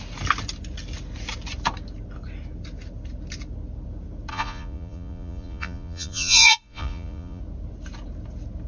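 Plastic blister packaging of a can-type air horn rustling and clicking as it is unwrapped, over a steady low hum in the car cabin. About two-thirds of the way through comes one short, loud sound that falls in pitch and cuts off suddenly into a moment of silence.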